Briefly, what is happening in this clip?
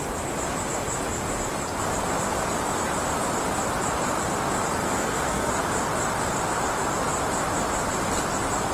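Steady, high-pitched insect chorus, a fast pulsing trill, over a soft hiss of background noise.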